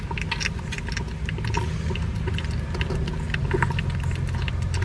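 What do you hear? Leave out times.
Eleven-day-old Shiba Inu puppies suckling at their mother.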